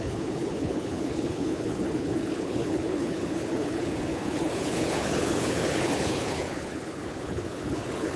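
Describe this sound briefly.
Ocean surf washing over a shallow reef flat, with a steady rumble of wind on the microphone.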